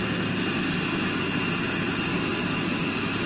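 Van driving slowly over snow while towing a sled: steady engine and tyre rumble with a low hum.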